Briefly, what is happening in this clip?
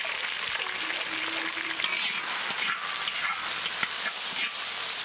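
Freshly pounded curry paste sizzling in hot oil in a large metal wok. A steel spoon scrapes and clicks against the pan as the paste is stirred.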